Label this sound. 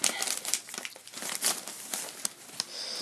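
paper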